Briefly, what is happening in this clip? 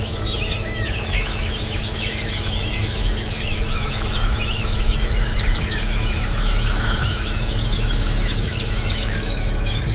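A dense chorus of many songbirds singing at once, overlapping chirps and trills, over a steady low rumble.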